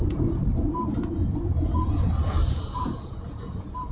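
Greenwich Time Signal pips on BBC radio over the car's speakers: four short high beeps, one a second, counting down to the hour. Under them is the steady low rumble of the car on the road, heard inside the cabin.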